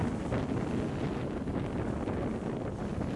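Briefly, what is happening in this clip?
Wind buffeting the microphone: a steady, loud, low rumble of noise, with no bird calls heard.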